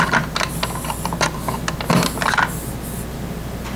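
Typing on a computer keyboard to log in: a run of irregular key clicks with one louder tap about two seconds in, stopping about three-quarters of the way through.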